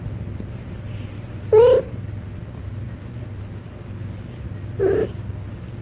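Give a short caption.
Three-week-old Bengal kitten mewing.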